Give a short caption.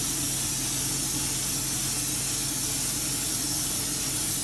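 Gravity-feed spray gun spraying paint with a steady hiss.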